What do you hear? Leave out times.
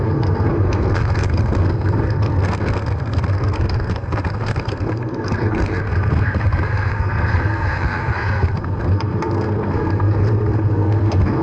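A bicycle ride heard from a camera mounted on the bike.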